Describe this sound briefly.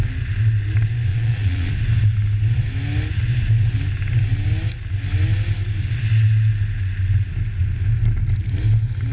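BMW engine revving up and down as the car drifts on snow-covered ice.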